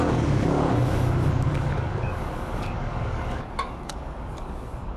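A dirt bike's engine running and fading away over the first couple of seconds as it rides off. Near the end come two sharp clicks at a motorcycle's fuel filler cap.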